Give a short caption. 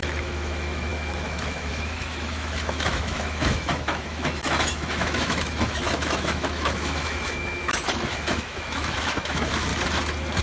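Scrap-handling grab machine's engine running steadily while its grapple claw crushes a Ferrari's bodywork, with repeated cracks and crunches of breaking panels and glass.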